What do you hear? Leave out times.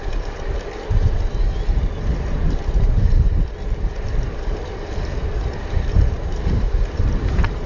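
Wind buffeting the microphone of a camera on a moving bicycle, coming in irregular low gusts over a steady hum of riding.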